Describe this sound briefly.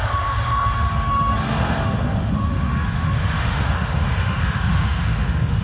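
Boeing 737 jet engines spooling up to takeoff thrust.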